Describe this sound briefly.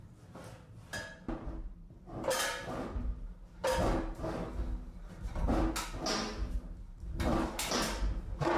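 Irregular knocks, clanks and rustling from someone working on an aluminium stepladder among timber beams.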